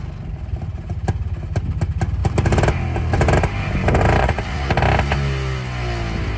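Bond Mini Car Mark G's Villiers two-stroke engine running very loud, its revs climbing through the middle and falling away about four and a half seconds in, with sharp clicks in the exhaust note.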